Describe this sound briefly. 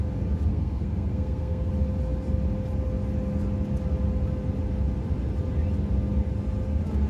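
Jet airliner cabin noise heard from a window seat: a steady low rumble of engines and airflow with a constant engine hum on top, as the plane climbs out after takeoff.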